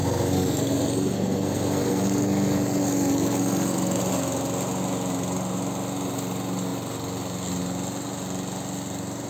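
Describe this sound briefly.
Amber Line-B Class 4-in-1 petrol walk-behind lawn mower running steadily while cutting grass.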